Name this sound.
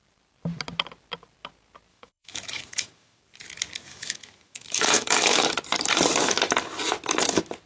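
paper rustling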